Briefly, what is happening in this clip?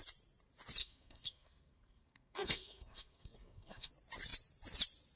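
An animal's high chirping calls.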